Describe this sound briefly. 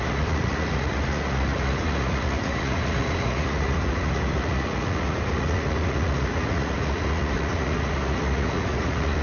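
Steady, loud drone of a ship's engine room: running diesel engines and machinery, with a faint steady high whine above the rumble.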